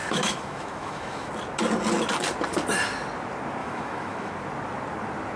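Clicks and knocks from handling a petrol multi-tool's engine unit, a few just after the start and a cluster about one and a half to two and a half seconds in, then quiet; the engine is not running.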